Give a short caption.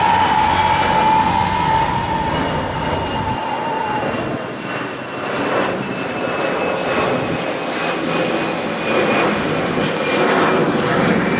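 Airbus A320-family jet airliner taking off and climbing out, its engines running continuously, with a high whine that slides slowly down in pitch as it draws away.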